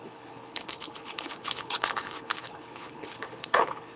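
Foil trading-card booster pack wrapper being torn open: a quick run of crinkly crackles lasting about two seconds, then one louder rustle near the end.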